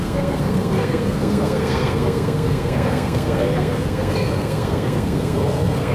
Recorded from my window with a Zoom H2n.
I am trying to work. A child's birthday is held in the yard. City noises all around
Halle (Saale), Germany, 11 August 2018, 17:30